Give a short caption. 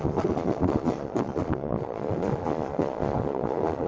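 Passenger train coaches rolling into a station, heard from an open coach door: a steady rumble of wheels on rail with many sharp, irregular clicks and clatters as the wheels run over rail joints.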